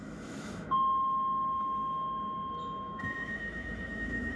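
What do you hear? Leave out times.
Docklands Light Railway train door signal and doors at a station stop.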